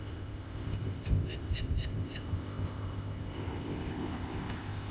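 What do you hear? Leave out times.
Wind buffeting the microphone over the steady distant rush of an approaching Airbus A320neo's jet engines.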